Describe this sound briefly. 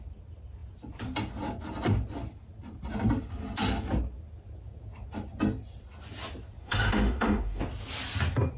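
Loose hardwood strips handled and shifted on a workbench: irregular knocks and clatters of wood on wood, with sliding and rubbing in between.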